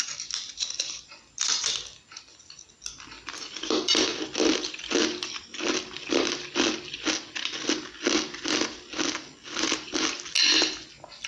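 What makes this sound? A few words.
ice chewing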